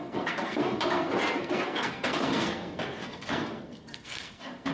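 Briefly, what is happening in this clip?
A loose sheet-metal wheel tub clattering and scraping against a car body's quarter panel as it is pushed into the wheel opening for a test fit.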